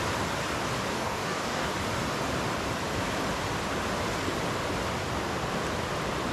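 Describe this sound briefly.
Water rushing through river rapids.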